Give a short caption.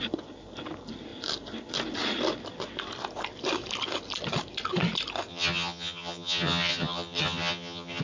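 Close-miked eating: chewing and irregular crunching of fried pakoras and raw salad, with wet mouth sounds. It opens with one loud, sharp crunch.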